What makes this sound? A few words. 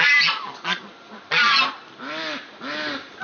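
goose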